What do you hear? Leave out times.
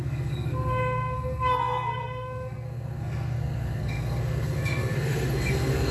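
Metra commuter train's diesel locomotive sounding its multi-tone air horn in two blasts.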